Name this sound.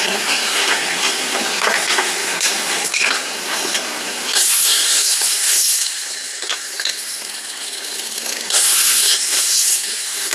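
miter saw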